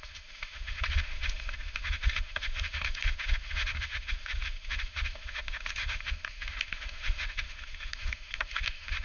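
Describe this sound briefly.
Mountain bike riding fast down a wet, stony dirt trail, heard from a camera mounted on the rider or bike: steady tyre noise on dirt and stones, frequent sharp knocks and rattles from the bike, and wind rumbling on the microphone.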